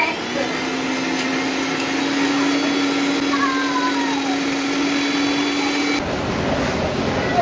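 Electric mixer grinder with a small steel jar running, a steady motor whine with a hum under it. It cuts off suddenly about five and a half seconds in.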